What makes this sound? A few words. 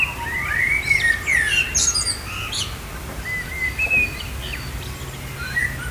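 bird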